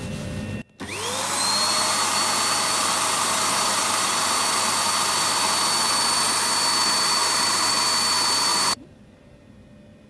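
Small vacuum with a hose and handheld sampling nozzle, used to pull loose pollen and dust off a book's pages. It comes on about half a second in with a rising whine as the motor spins up. It then runs as a loud, steady hiss with a high whine, and cuts off suddenly near the end.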